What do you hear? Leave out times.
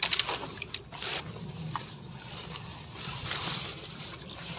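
Footsteps pushing through dense weeds and tall reeds, with leaves and stalks rustling and brushing against legs and gear, and scattered small snaps and crackles.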